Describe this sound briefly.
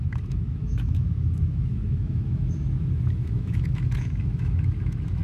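Small plastic clicks and taps from handling a toy RC rock crawler, opening its battery compartment and plugging in its battery, over a steady low rumble.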